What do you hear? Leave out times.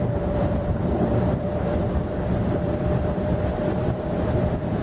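Metro-North M7A electric multiple unit running at speed, heard from inside the car: a steady rumble of wheels on track.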